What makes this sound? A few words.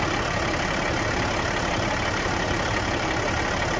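diesel engine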